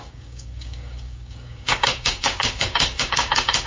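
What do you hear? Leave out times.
A spoon patting stuffing down in a disposable aluminium foil pan.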